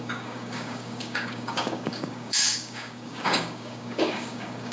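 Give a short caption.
A baby's short, sharp mouth noises while eating green beans: a handful of quick noisy bursts.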